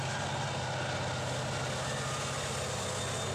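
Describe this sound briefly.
Freight train of tank cars rolling past at close range.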